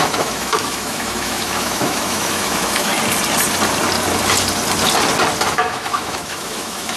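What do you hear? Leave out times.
Chopped celery sizzling in a little oil in a nonstick frying pan, stirred with a wooden spatula that scrapes and clicks against the pan.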